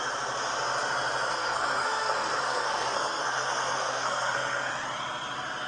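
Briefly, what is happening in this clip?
Camping gas stove burner running with a loud, steady rushing hiss while it heats an alpha Stirling engine.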